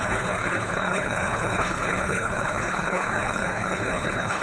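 A Renault Mégane's front steering being turned while the car stands still, over a steady low hum from the running car. Two short knocks come through it, a faint one about two seconds in and a louder one near the end. This is the clunk the owner gets when turning the wheel to full lock, mostly to the right, and its cause is still unknown to him.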